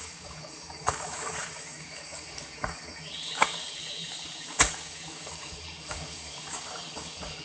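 Long-handled digging tool chopping into loose soil: a series of short, uneven thuds with dirt scattering, the loudest about five seconds in.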